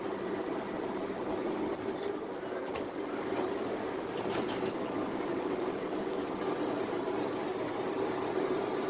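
Steady running noise of a Tatra T3SU tram, heard from inside the car, with a few short clicks about two and a half and four and a half seconds in.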